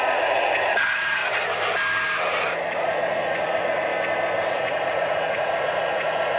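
Radio-controlled Huina wheel loader reversing, its sound unit giving two short reversing beeps about a second apart over a steady mechanical hum.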